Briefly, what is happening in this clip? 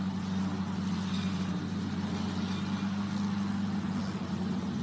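Helicopter hovering overhead with its suspended aerial tree-trimming saw running: a loud, steady engine drone with a strong low hum.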